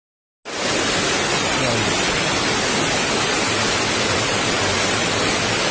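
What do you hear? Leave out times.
Floodwater pouring down a flight of stairs.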